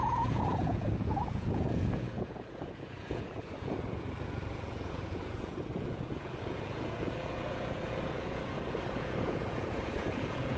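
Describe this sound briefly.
Traffic noise heard from the back of a moving motorbike taxi: a continuous motorbike engine and road noise.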